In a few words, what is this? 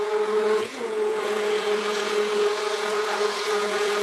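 immersion blender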